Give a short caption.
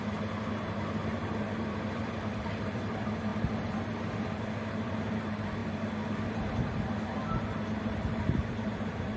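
Steady low mechanical hum of a small motor with an even hiss above it, unchanging throughout.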